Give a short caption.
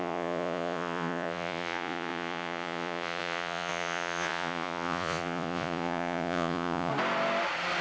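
Rally cars' engines revving hard on a hill climb, the pitch climbing through each gear and dropping back at the shifts, again and again, over a hiss of tyre and road noise.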